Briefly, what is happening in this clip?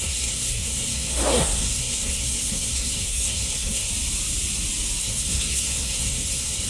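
Steady hiss with a faint low rumble: room tone.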